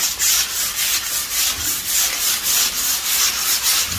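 A plastered wall being scraped down by hand in quick, even strokes, about three a second, to take off the old surface before repainting.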